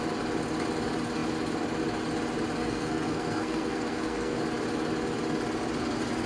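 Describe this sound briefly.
Home-movie film projector running with a steady mechanical whir.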